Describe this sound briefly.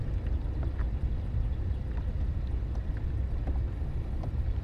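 Wind rumbling steadily on the microphone and choppy water slapping and lapping against a small wooden boat, with faint scattered clicks.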